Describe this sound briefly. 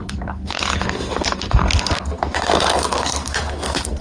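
Paper food wrapper crinkling and rustling as a piece of fried chicken is handled in it. It comes in spells.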